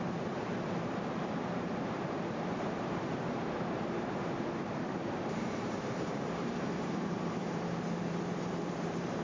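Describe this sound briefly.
Food-processing plant machinery running, with electric pump motors and process equipment keeping up a steady hum over a constant loud roar.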